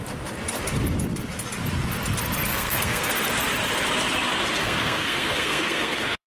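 Miniature railway train rolling past on the track, with rumble and clatter from its wheels and a steady hiss that grows stronger about one and a half seconds in. The sound cuts off suddenly near the end.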